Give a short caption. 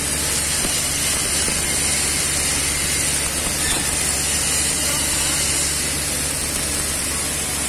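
Steady hissing noise over a low hum from GMAW (MIG) arc welding on a steel pipe-to-flange joint, mixed with the general noise of the fabrication shop.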